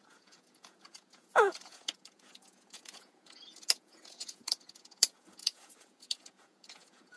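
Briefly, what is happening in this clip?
Scattered small clicks and taps of pliers and a plastic motorcycle airbox being handled.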